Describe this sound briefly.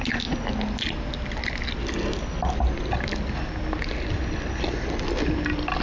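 A person chewing and biting food close to the microphone.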